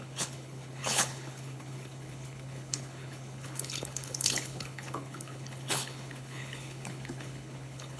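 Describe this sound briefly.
Kitchen faucet running a thin steady stream into a sink while a cat drinks from it, with sharp splashy clicks now and then.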